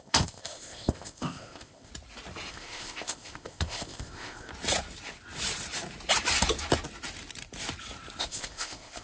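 Handling noises from a gloved hand working in a cramped engine bay, trying to grip a spark plug wire boot: irregular short clicks, rubbing and scraping against the engine parts.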